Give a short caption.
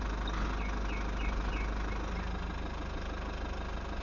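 Tractor engine running steadily at an even pace.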